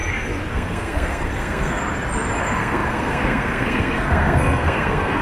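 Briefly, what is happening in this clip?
City street traffic: a steady rumble and hiss of passing cars and scooters, swelling as vehicles go by.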